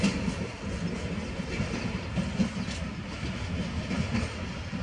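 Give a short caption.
Container freight train's loaded flat wagons rolling past, wheels clicking over the rail joints over a steady rumble.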